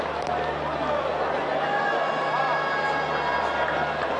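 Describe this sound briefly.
Cricket stadium ambience: a steady crowd murmur with faint distant voices.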